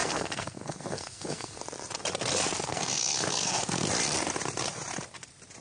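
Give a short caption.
Horse hooves and boots crunching in snow, in two spells.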